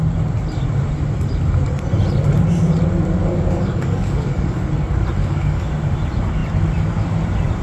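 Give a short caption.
Steady low outdoor rumble of background noise, with no distinct events standing out.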